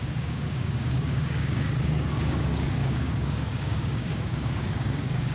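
A steady low rumble with no distinct event standing out.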